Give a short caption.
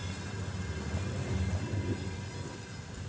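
Passenger train coaches rolling past as the train pulls out, the wheels rumbling on the rails.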